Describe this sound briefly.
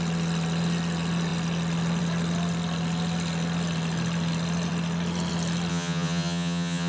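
Lamborghini Aventador's V12 idling steadily with a deep, even hum, not revved.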